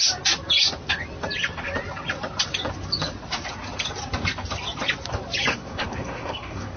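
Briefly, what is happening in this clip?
Budgerigar making short, sharp, high-pitched chirps and squawks at irregular intervals, a few of them louder and longer, with scratchy sounds in the seed of its wooden nest box.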